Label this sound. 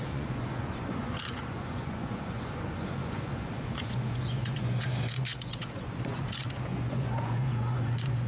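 hand tools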